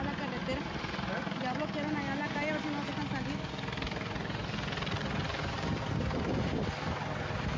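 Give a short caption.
Helicopter flying overhead.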